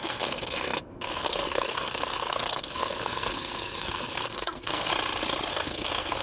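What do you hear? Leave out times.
Wire whisk beating egg yolk and olive oil into mayonnaise in a stainless steel bowl, played back fast-forwarded so the strokes run together into a fast, continuous rattle. It drops out briefly a few times.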